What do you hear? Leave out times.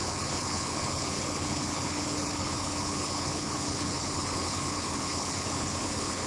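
Diesel engine and machinery of a Foremost Barber DR-12 dual rotary drill rig running steadily under load while it hoists a length of casing.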